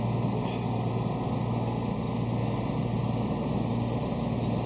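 Engine of a crane lorry running steadily, a low, even drone, driving the truck-mounted hydraulic crane as it lifts a load.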